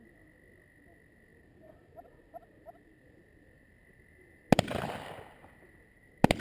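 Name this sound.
shotgun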